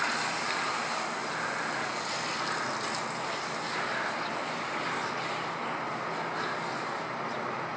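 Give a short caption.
Steady rushing noise like wind on the microphone, with faint soft thuds at fairly even spacing from a horse's hooves tölting on soft arena footing.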